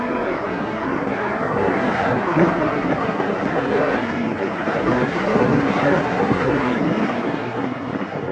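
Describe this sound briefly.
Dirt bike engine revving up and down on a rough trail.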